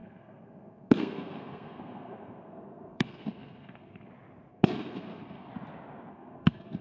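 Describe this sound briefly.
Red Giant consumer fireworks cake (item 1403025) firing shot after shot.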